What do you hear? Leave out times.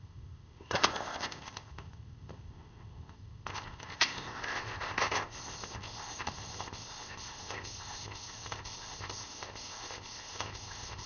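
Inkjet printer printing.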